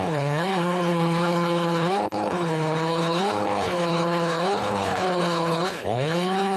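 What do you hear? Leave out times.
Loud ported two-stroke chainsaw with an opened-up muffler cutting a log at full throttle. Its engine note holds steady under load, cleaned up and pulling hard, with a few brief dips.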